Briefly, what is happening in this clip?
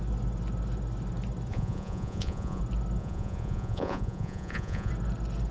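Small clicks and taps from a vape pen and its battery being handled and screwed apart.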